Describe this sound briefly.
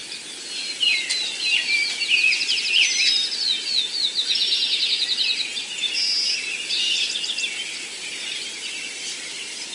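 Birds calling: a steady run of short, high chirps.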